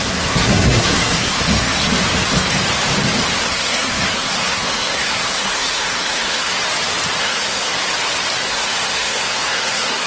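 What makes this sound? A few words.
rain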